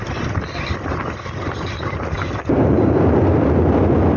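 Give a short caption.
Wind buffeting the microphone on the open deck of a moving tour boat, with the boat's low running hum underneath.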